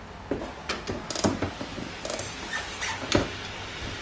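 Scattered metallic clicks and knocks of hand tools and shock-mount hardware as an old shock absorber is unbolted from a truck's front suspension.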